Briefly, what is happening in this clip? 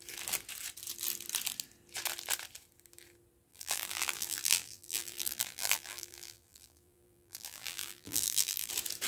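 Thin clear plastic bags and bead sachets crinkling as they are handled, in four or so bursts with short pauses between.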